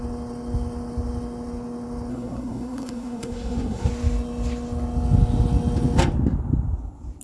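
1960s Arvin 7414 box fan running with a steady motor hum and air rush. About six seconds in it is switched off with a click: the hum stops and the blades spin down, the air noise fading out.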